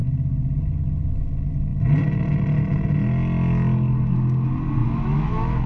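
Cadillac CTS-V's V8 heard from inside the cabin, running steadily at first, then revving hard about one and a half seconds in as the car launches down the drag strip. Its note climbs in pitch as it accelerates.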